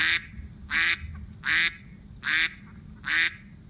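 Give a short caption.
Duck quacking, about ten short nasal quacks at a steady pace.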